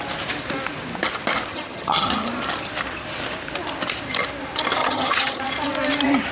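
Dry twigs and split bamboo being handled over a wood fire's embers: a string of sharp clicks and snaps, irregularly spaced.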